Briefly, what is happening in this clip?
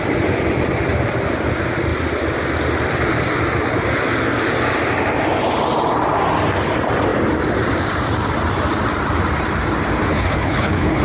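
Road traffic passing over a railroad grade crossing.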